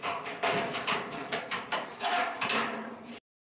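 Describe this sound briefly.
Corrugated metal roofing sheet rattling and clanging as it is lifted and handled, a quick run of metallic bangs with a wobbling ring.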